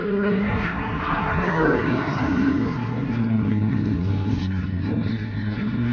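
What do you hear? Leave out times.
Race car engines accelerating hard around the circuit, more than one at once. Their pitch climbs and drops back at each gear change, several times over.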